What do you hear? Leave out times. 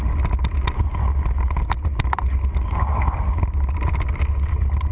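Mountain bike ridden over a dirt singletrack trail, heard through a handlebar-mounted camera: a steady low rumble with constant clicks and rattles as the bike and camera mount jolt over the bumps.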